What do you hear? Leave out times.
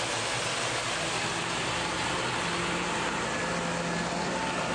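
The inline-six International MaxxForce DT diesel of a water truck running under load in first gear, driving its PTO water pump, with the hiss of water spraying from the spray bar.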